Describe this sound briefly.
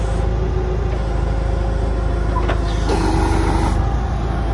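Tractor engine running steadily with a Spedo Fruipick hydraulic olive trunk shaker as its clamp arm is worked toward the trunk.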